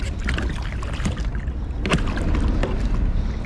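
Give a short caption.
Striped bass splashing at the surface beside a kayak while it is fought in and handled: many short splashes and knocks over a steady low rumble.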